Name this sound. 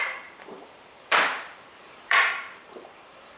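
shot glass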